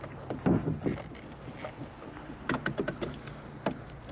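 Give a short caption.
Scattered clicks and taps of a screwdriver and hands working at a boat's steering wheel hub and helm dashboard.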